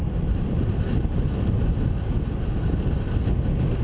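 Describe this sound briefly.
Wind buffeting the microphone of a camera riding along on a moving bicycle: a steady, loud low rumble, with tyre and road noise mixed in.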